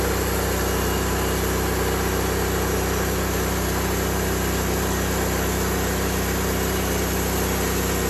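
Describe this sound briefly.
Gas engine of a Log Father portable bandsaw sawmill running steadily under load while the band blade saws through an eastern white pine log.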